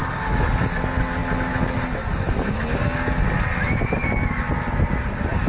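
Speedboat engine running steadily while the boat is under way. A brief high whistle rises and falls about four seconds in.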